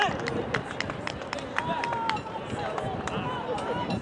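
Shouts and calls from players and spectators across an open soccer field, unclear at a distance, with a scattering of sharp clicks and knocks.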